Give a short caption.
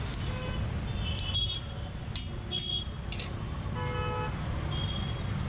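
Steady low rumble of street traffic with vehicle horns honking again and again.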